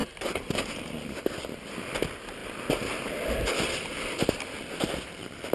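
Mountain bike being ridden over a rough, patchy snow trail: irregular sharp knocks and rattles from the bike and its camera mount over steady tyre noise on snow and dirt.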